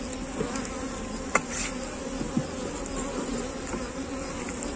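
Honeybees buzzing from an open hive as a steady hum, with two light knocks as a wooden frame is set down into the hive box.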